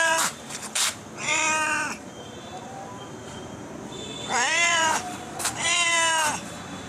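A domestic cat meowing repeatedly: four loud meows, two close together, then a pause of about two seconds, then two more.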